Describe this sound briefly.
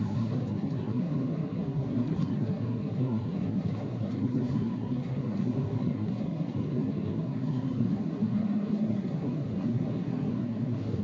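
Steady cabin noise inside an Airbus A330-200 on descent: a low, even rumble of the engines and airflow, with a faint steady tone above it.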